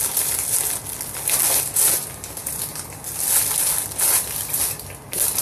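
Plastic courier mailer bag crinkling and rustling in irregular bursts as it is cut open with scissors and pulled apart.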